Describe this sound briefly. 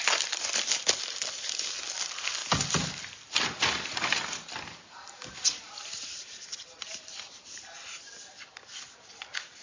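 Plastic shrink wrap on a small boxed card deck being picked at, torn and peeled off, crinkling and tearing in fits and starts.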